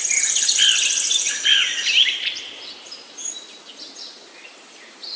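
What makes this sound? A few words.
birds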